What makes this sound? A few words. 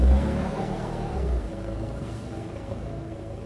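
car engine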